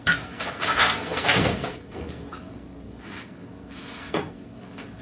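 A sharp click, then about a second and a half of rustling and clattering, and a lighter click near the end, over a faint steady hum.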